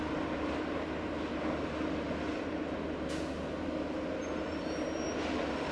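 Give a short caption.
Railway track maintenance machines running.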